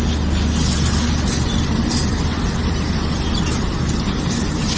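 Passenger train coach moving slowly out of a station, heard from its open doorway: a steady low rumble with a few faint ticks.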